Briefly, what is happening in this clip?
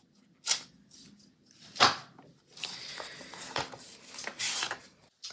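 Paper envelope slit with a utility knife and pulled open: soft paper rustling and crinkling.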